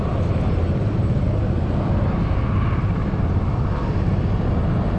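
Beta Technologies ALIA all-electric aircraft's pusher propeller running steadily as the plane passes low along the runway: a continuous drone with a low hum under it.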